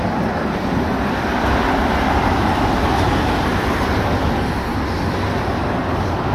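Steady road traffic noise with no pitched tones, swelling a little about two seconds in.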